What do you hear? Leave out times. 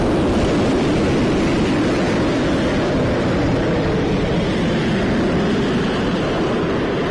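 F-35B Lightning II's jet engine at full power as the fighter climbs away after a short takeoff.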